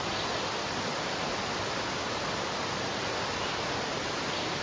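Steady, even rush of flowing water, with no separate splashes or other events.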